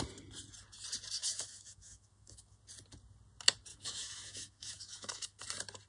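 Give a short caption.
Paper torn by hand in a series of short rips, with the scraps rustling and sliding as they are handled.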